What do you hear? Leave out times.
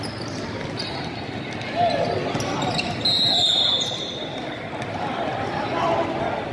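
Basketball being dribbled on a hardwood gym floor, with several short high-pitched squeals of the kind made by sneakers or a referee's whistle, over the chatter of players and spectators in a large gym.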